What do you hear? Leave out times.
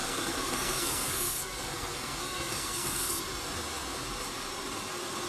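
Handheld hair dryer blowing steadily while drying hair.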